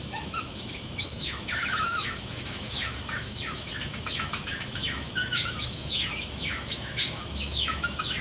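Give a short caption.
Pacific parrotlet chattering to itself in a quiet, continuous run of quick high chirps and clicks.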